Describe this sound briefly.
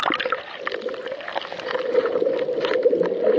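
Surf washing over rocks as heard by a camera at the sea surface.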